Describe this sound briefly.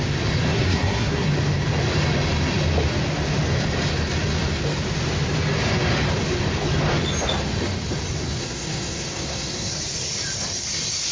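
Loaded coal hopper cars rolling past on the rails: a steady rumble and hiss of steel wheels, with scattered clacks.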